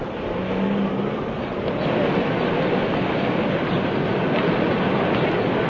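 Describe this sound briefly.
Steady wash of city street traffic noise from a jam of cars, with no distinct single event standing out.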